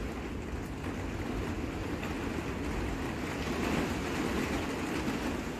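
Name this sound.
rain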